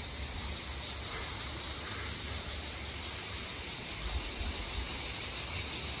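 Dense chorus of cicadas: a loud, steady, shrill hiss, over a low rumble.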